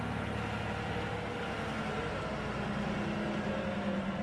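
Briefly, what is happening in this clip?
A large marina forklift's engine running steadily as it drives with a boat on its forks, with a whine whose pitch shifts now and then.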